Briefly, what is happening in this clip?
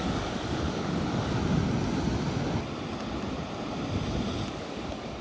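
Atlantic surf washing and breaking against rocks at the foot of sea cliffs, with wind buffeting the microphone.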